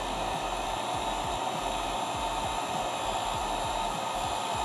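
Wagner heat gun running steadily on its low setting: a constant rush of blown air with a faint steady whine, heating PETG tubing to soften it for bending.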